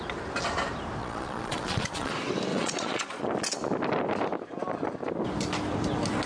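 Stunt scooter rolling on rough asphalt: a steady rumble from the small wheels, broken by sharp clacks as the deck and wheels knock against the ground and the concrete curb, the loudest near the end.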